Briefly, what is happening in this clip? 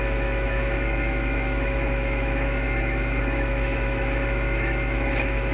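Steady electrical mains hum made of several held tones.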